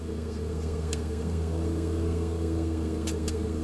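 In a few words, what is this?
small engine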